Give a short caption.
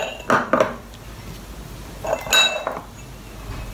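Glass bowls clinking as they are handled: two quick clusters of sharp glass clinks, each with a short ring, in a quiet kitchen.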